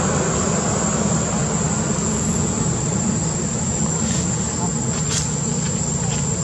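Steady, high-pitched drone of insects in the surrounding trees, holding one unbroken tone, with two faint clicks in the second half.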